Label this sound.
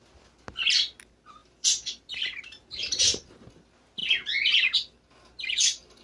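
budgie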